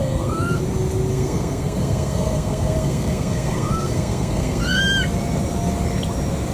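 Baby monkey calling for its mother: a few short, thin rising calls, then a stronger arched call about four and a half seconds in, over a steady low background noise.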